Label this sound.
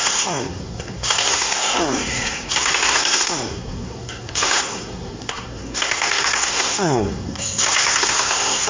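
impact wrench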